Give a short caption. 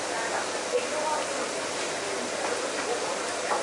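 Hot water running from a Franke drinks machine's spout into a glass of fresh mint leaves, a steady pour for mint tea.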